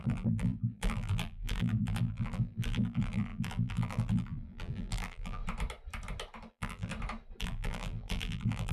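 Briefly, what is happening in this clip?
Fast, continuous typing on a custom YMDK Wings mechanical keyboard with Akko Jelly Black switches, a rapid clatter of keystrokes.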